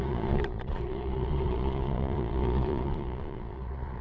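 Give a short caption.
Mountain bike ridden on pavement.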